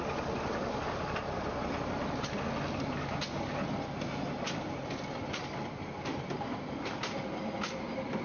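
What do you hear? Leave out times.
Narrow-gauge diesel train rolling past close by: the locomotive's engine running while its wheels and the passenger cars' wheels click over the rail joints. The clicks come at uneven intervals, and the sound slowly fades as the train moves off.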